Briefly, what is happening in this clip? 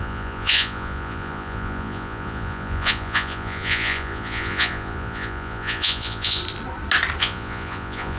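Small plastic toy trucks being handled and set down on a tiled floor: scattered clicks, knocks and short rattles of hard plastic, a few louder clusters, over a faint steady hum.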